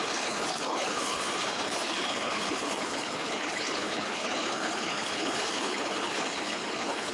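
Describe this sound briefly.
Outdoor ambience by open lake water: wind and small waves make a steady wash, with a faint steady hum underneath.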